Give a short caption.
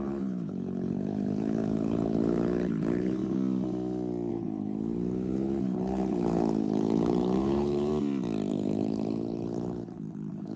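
Small dirt bike's engine revving up and dropping back again and again as it is ridden hard through tight sliding turns on loose dirt.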